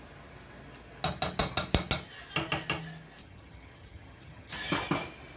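A metal wire potato masher clacking against a metal cooking pot of pinto beans: a quick run of about seven sharp clacks, then three more, and a short rougher rattle near the end.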